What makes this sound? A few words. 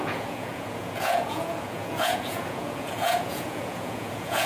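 knocking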